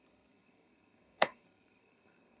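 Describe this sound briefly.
Computer keyboard keystrokes typing code: about nine separate clicks at an uneven pace.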